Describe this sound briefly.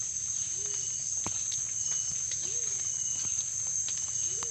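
Steady, high-pitched drone of forest insects.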